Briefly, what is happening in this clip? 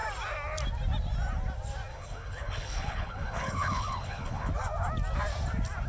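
A chorus of many sled dogs howling and whining at once, their calls wavering and overlapping.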